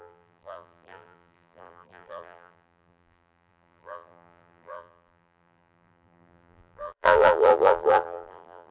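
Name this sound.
dog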